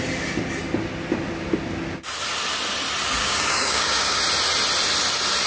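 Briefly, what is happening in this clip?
Angle grinder with a thin cut-off disc cutting through a steel rod.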